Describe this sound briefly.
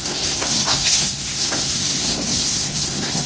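Young pigs squealing and grunting while being washed.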